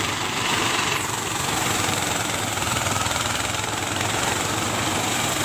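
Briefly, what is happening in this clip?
Engine-driven rice thresher running steadily while bundles of rice stalks are fed into it.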